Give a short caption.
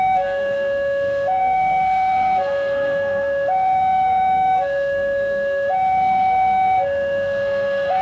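Railway level-crossing warning alarm sounding a loud, repeating two-tone signal.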